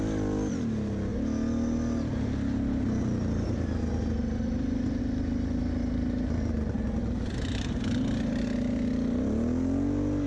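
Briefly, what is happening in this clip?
Kawasaki KFX sport quad's engine running under way, close to the microphone, its pitch rising and falling several times as the throttle is opened and eased off.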